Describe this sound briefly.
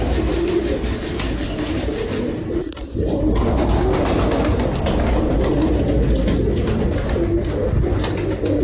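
Pigeons cooing, low wavering coos repeating one after another.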